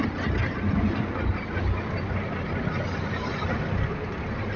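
Truck engine and road rumble heard from inside the cab while driving: a steady low rumble with uneven low thumps from the cab and chassis.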